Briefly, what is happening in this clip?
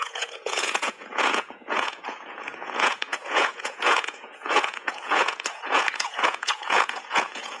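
Thin ice chips coated in milk and matcha powder being bitten and chewed.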